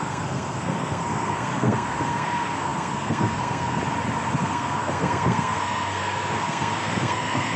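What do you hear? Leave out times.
Road and traffic noise from driving in close pursuit of an intercity bus, with wind buffeting the microphone.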